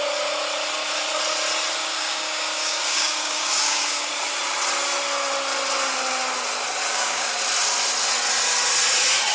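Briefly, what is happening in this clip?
Circular saw spinning up and cutting through a stack of clamped timber treads, making deep tenon shoulder cuts. The motor rises in pitch as it comes up to speed.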